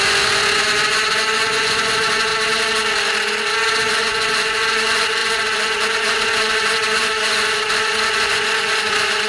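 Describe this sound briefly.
ZMR250 racing quadcopter's brushless motors and propellers whining in flight, heard from the onboard camera.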